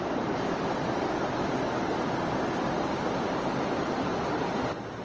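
Steady rushing cabin noise of a KC-10 Extender tanker in flight, heard from inside the boom operator's station. It drops to a quieter level about four and a half seconds in.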